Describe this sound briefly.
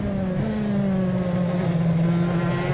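TM K9C 125cc two-stroke shifter kart engine at full racing pace, heard from onboard the kart. Its pitch repeatedly climbs under acceleration and falls back at gear changes on the six-speed sequential gearbox and under braking for corners.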